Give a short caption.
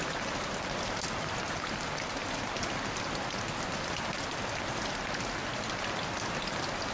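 Steady rain falling on canal water: a constant hiss of countless small drop impacts.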